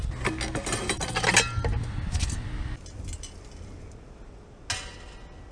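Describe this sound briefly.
Tools being handled.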